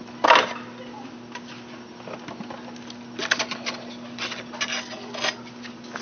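Two sharp clicks as the cover of a Delta benchtop belt sander is unlatched and opened, then light rattling and rubbing as the cloth sanding belt is worked off its rollers by hand. The sander's motor is not running.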